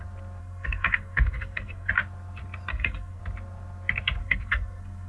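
Computer keyboard typing in three short bursts of keystrokes with pauses between, over a low steady hum.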